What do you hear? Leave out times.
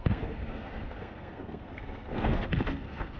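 Wind buffeting the microphone while riding a mountain bike over a trail, with scattered knocks and rattles.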